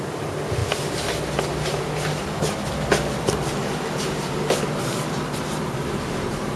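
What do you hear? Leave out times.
Handling noise from a camera being carried: scattered light clicks and taps over a faint steady hum.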